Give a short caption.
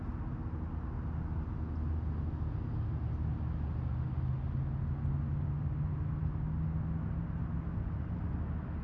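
Low, steady rumble of distant engines.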